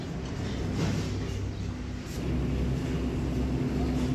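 Steady low engine rumble with a hum that grows stronger about halfway in, and a few light clicks.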